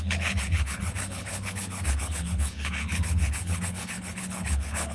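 A pencil scratching across sketchbook paper in many short, quick strokes.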